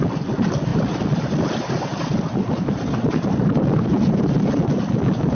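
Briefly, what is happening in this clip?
Wind buffeting the camera's built-in microphone in a steady, loud rumble, with choppy lake water washing underneath.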